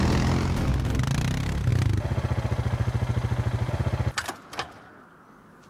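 A KTM RC sport motorcycle's single-cylinder engine runs, settles into an evenly pulsing idle, then stops abruptly a little before the end. Two sharp clicks follow.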